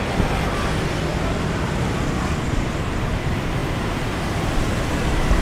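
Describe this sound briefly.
Steady street traffic noise from passing vehicles, an even wash of sound with no single standout event.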